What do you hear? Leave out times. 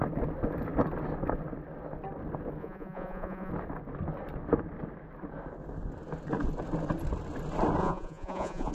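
Rigid fat bike descending a rough dirt and rock trail: a steady noise of the tyres rolling over the ground.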